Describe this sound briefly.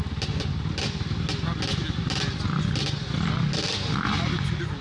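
Dirt bike engine running steadily in the background under indistinct voices.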